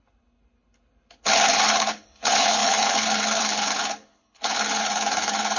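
Ryobi 18-volt cordless impact driver hammering on a water heater's seized anode rod through a deep socket, working to break it loose. It starts about a second in and runs in three bursts with brief pauses between them.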